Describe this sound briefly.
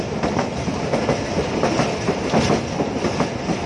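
Passenger train wheels running over the track at speed, heard from inside a coach: a steady rumble with frequent sharp clickety-clack clicks from the rail joints.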